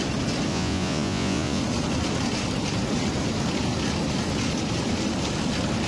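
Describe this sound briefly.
John Deere two-cylinder tractor running steadily under load while pulling a one-row corn picker, its running mixed with the picker's snapping rolls and ear elevator working.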